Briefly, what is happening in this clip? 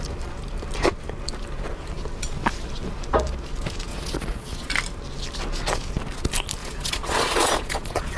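Large cooked red shrimp being peeled and eaten: shells cracking and snapping, with biting and chewing, as scattered sharp cracks and clicks.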